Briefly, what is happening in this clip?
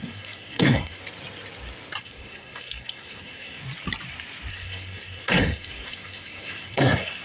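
Axe chopping into a wooden post.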